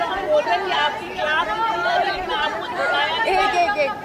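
Several people talking at once: the overlapping chatter of a group of reporters at a press interview.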